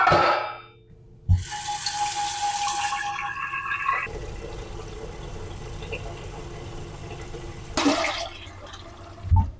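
Kitchen tap running into a stainless steel pot in the sink, filling it with water: loud at first, then a quieter steady pour. A metallic clatter of the pot in the sink comes at the start and a knock near the end.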